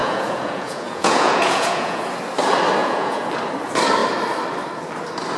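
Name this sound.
tennis ball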